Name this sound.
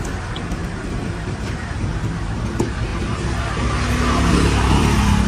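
street ambience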